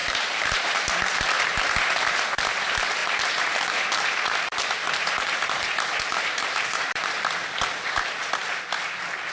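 Audience applauding, many hands clapping at once, strong at first and easing off slowly toward the end.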